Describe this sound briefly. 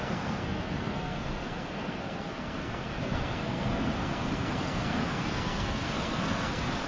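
Sea surf washing steadily onto a sandy beach, with gusts of wind buffeting the microphone.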